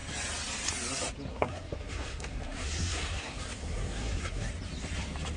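Aerosol brake cleaner sprayed in a hiss lasting about a second near the start, degreasing a new brake disc, followed by a cloth rubbing and wiping the disc's surface with short scrapes.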